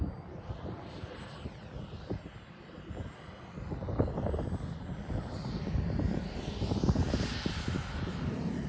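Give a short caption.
Turbine engine of an RC F-16 model jet in flight.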